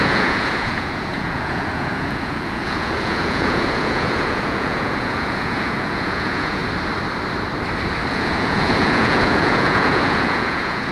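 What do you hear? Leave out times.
Ocean surf breaking and washing up a sandy beach.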